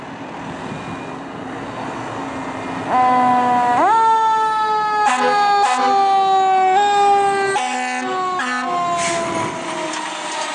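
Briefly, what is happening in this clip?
A fire engine's diesel engine runs steadily.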